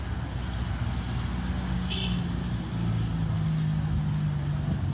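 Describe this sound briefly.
Low steady hum of vehicle engines running nearby under the murmur of a crowd.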